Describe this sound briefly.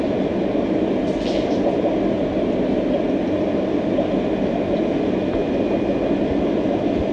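Steady low rumbling drone of aquarium equipment, an air-driven sponge filter and its pump running.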